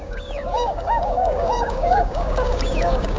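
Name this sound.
birds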